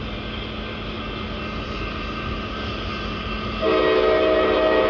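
Diesel locomotive's air horn on an approaching freight train: a loud, held chord of several notes starting about four seconds in, over the train's steady low rumble. The audio is slowed to half speed, which lowers the pitch.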